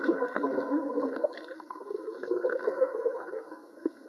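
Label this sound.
water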